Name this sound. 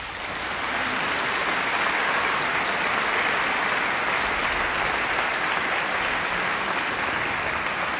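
applause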